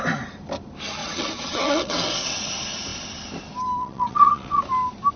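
A man whistling a short tune: a string of clear notes hopping up and down, starting about three and a half seconds in. Before it there is a noisy rustle with a few brief vocal sounds.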